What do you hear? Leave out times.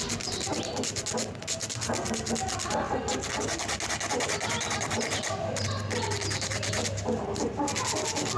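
150-grit sandpaper rubbed in quick back-and-forth strokes against a rooster's toenail, filing the nail down. A few brief pauses break the run of strokes.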